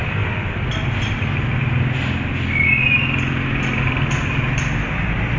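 Steady low motor hum over background noise, with a short high-pitched chirp about two and a half seconds in and a few faint clinks.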